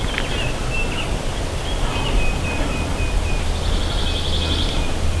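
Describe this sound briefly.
Low wind rumble on the microphone.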